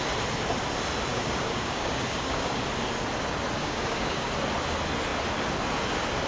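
Steady city din of road traffic and trains, an even rumble with no single event standing out.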